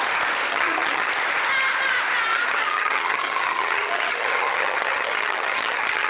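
Audience applauding in a hall, with a few voices calling out over the clapping.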